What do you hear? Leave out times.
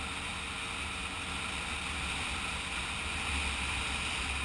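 Kreidler two-stroke moped engine running at a steady cruising speed.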